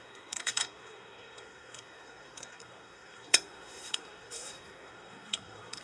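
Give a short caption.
Eating sounds.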